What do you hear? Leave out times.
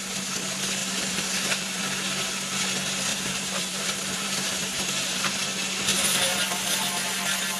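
Electric angle grinder running with an abrasive disc ground against the steel reel blades of a manual reel lawn mower, sharpening them.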